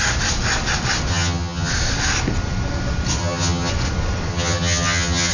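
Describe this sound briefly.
Paintbrush strokes of acrylic paint on smooth hot-press watercolour paper: a run of faint, short brushing swishes.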